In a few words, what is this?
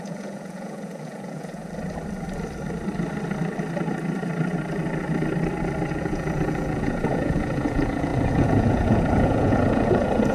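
underwater ambience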